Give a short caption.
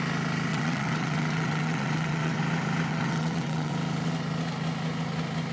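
Kubota G1800 garden tractor's three-cylinder diesel engine running steadily at high throttle just after a cold start at around freezing. The throttle was left all the way up because water had frozen in the throttle cable.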